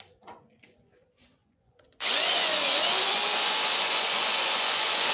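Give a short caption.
Electric drill boring holes through a truck's steel chassis crossmember, run in long bursts: the motor's whine climbs as the trigger is squeezed and winds down as it is let go, with short pauses between holes.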